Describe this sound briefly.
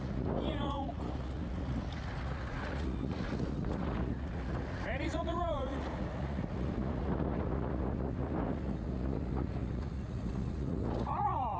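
Mountain bike descending a loose, dusty gravel trail at speed: tyres and bike rattling over the stones, with steady wind rush on the microphone.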